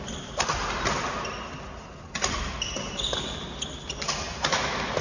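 Badminton rally: rackets strike the shuttlecock with about half a dozen sharp cracks, while court shoes squeak briefly on the floor. Each hit rings out in the large hall.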